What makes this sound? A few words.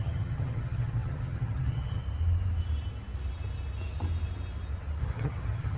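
traffic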